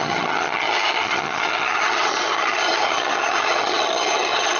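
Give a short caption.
ATR 72-600's two Pratt & Whitney PW127 turboprop engines running steadily at low power with propellers turning: a continuous whine over a rushing propeller roar.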